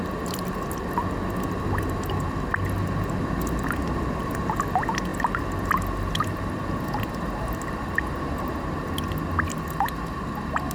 spare dops from a fountain in a public park